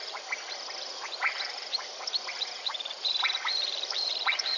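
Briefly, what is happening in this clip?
A chorus of frogs calling from a marshy waterhole.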